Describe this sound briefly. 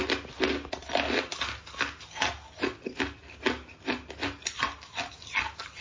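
Hard ice cubes being bitten and chewed, a rapid, irregular run of sharp crunching cracks as the ice breaks between the teeth, over a low steady hum.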